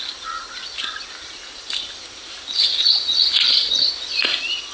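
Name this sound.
bird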